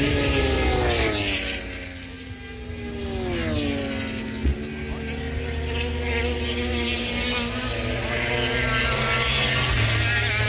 Silverstone Circuit, Towcester, UK - british motorcycle grand prix 2013 ...
motogp fp1 2013 ...